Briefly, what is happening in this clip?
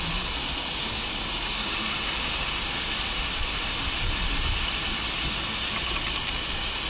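Steady background hiss without words.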